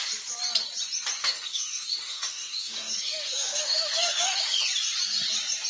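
Small birds chirping over and over, many high, quick calls overlapping, with a few soft knocks about a second in.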